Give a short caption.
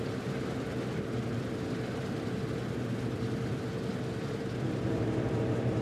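Claas Lexion 560 Terra-Trac combine harvester running under load while threshing barley: a steady machine hum with a steady whine.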